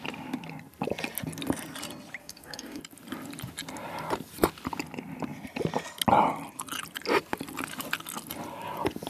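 Close-miked eating of ramen: noodles and broth slurped from a spoon and chewed, in a string of irregular wet slurps and mouth clicks, with one louder slurp about six seconds in.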